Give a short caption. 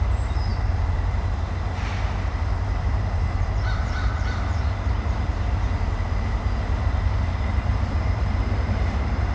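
Low, steady rumble of an approaching diesel freight train's locomotives, still some way off. Birds call over it: quick high chirps in runs, and a short call repeated several times.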